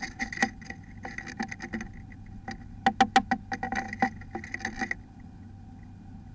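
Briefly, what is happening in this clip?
Blue tit inside a wooden nest box, scratching and pecking at its nest material: bursts of rapid clicks and taps that come and go, over a steady electrical hum.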